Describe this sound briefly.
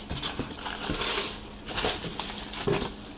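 Unboxing noise: a plastic sheet and paper inserts rustling as a hand rummages in a cardboard box, with several sharp taps and knocks.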